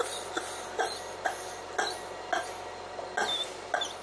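A run of short, sharp clicks, roughly two a second but unevenly spaced, over a faint steady background.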